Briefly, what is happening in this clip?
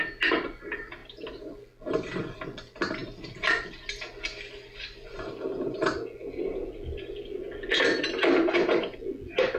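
Irregular metal taps, knocks and clinks of a hammer and screwdriver working at the steel front axle hub housing of a Kubota B3030 tractor, prying the housing open.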